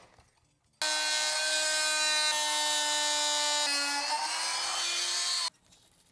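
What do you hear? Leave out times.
Corded Bauer oscillating multi-tool cutting through the plastic case of a lithium iron phosphate battery.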